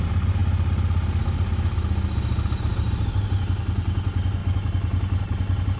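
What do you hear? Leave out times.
Ducati Hypermotard 796's air-cooled L-twin on a full Termignoni exhaust with the baffle removed.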